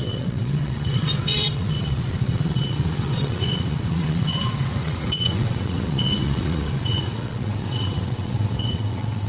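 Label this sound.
tricycle engine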